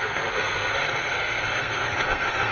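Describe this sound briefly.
Steel ball-bearing wheels of a homemade cart rolling on asphalt: a loud, coarse rolling rumble with a rattle.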